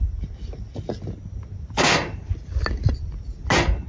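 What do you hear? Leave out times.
Firewood popping in a campfire.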